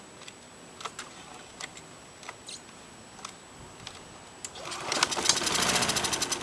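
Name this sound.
lawnmower engine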